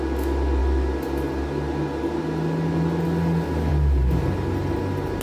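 Steady low electrical hum and buzz of a welding arc struck with a pencil's graphite lead as the electrode, stopping about four seconds in; a short sharp click near the end.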